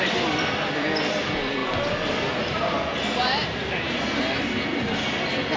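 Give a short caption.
Several basketballs bouncing on a hardwood gym floor during warm-ups, with many short strikes throughout, over crowd chatter echoing in a large gym.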